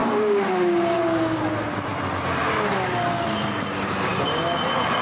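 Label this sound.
sports car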